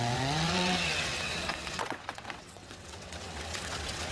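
Chainsaw engine revving up, then easing off, while burned trees are cleared. A few sharp cracks of breaking wood come about one and a half seconds in.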